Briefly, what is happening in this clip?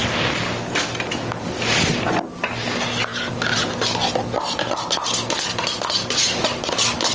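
A spoon scraping and tapping yogurt out of a cup into a bowl, with the clatter of dishes on a countertop.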